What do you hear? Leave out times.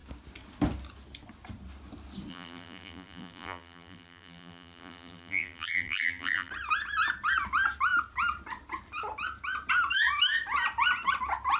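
Three-week-old cockapoo puppies crying in high, rapid squeals that fall in pitch. The cries come in three spells.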